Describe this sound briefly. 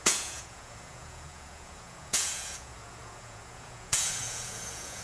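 Pressurised gas hissing out of a refrigerator's refrigerant lines while the system is purged. The hiss comes as four short blasts.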